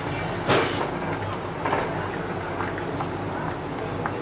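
Sour mango broth simmering in a metal wok with faint, steady bubbling. A utensil clinks against the pan at the start and gives a brief stir about half a second in.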